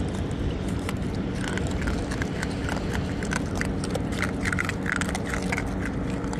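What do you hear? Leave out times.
Several raccoons crunching and chewing dry kibble, with many small crisp crunches and clicks, over a steady low background rumble.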